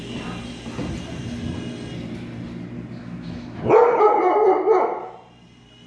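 Siberian husky giving a loud run of barks about four seconds in, lasting about a second and a half. Under it runs the steady whine of a small toy RC helicopter's motors and rotor.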